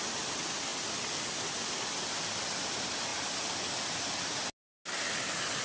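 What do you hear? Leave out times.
Steady rushing of water from a small waterfall and stream.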